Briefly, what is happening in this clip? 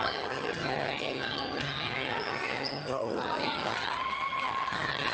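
Basketball being dribbled and bounced on a hardwood gym floor, under the overlapping voices of players and spectators echoing in a large gymnasium.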